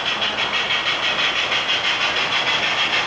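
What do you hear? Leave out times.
O scale model trains rolling on the layout track: a steady, rapid clicking rattle of wheels and running gear.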